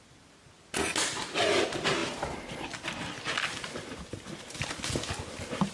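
Bow shot at a black bear: a sharp snap of the bowstring about a second in, then the hit bear crashing off through dry leaves and brush, the crackling and thudding fading over the following seconds.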